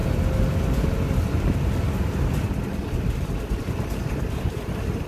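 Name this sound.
minivan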